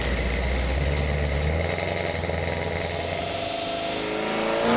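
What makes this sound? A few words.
car engine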